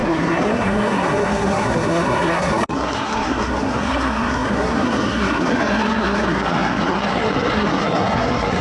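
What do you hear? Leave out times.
Firefighting helicopter flying low overhead: a steady rotor and turbine drone that slowly rises and falls in pitch as it passes.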